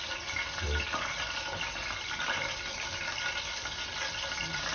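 Curry leaves and whole spices frying in hot oil in an aluminium pot, giving a steady, even sizzle.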